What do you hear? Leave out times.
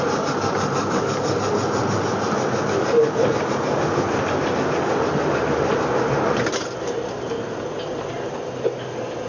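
Model trains running on the layout's track, a steady sound of wheels and mechanism on the rails.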